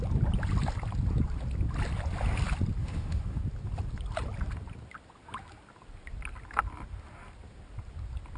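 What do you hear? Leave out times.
Water splashing and lapping against a kayak's bow as it is paddled along, in small irregular splashes.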